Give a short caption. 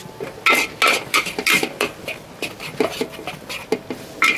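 Metal utensils clanking against cookware: about a dozen sharp clanks, several with a short metallic ring, bunched in the first two-thirds.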